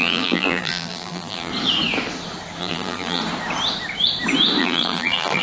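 Birds singing: a series of short repeated chirps that quicken in the middle, with a single sharp click a little before the end.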